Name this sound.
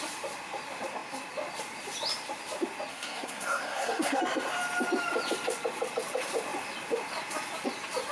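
rooster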